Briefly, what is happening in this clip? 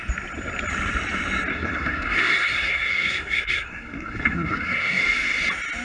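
Scuba diver breathing through a regulator, heard underwater.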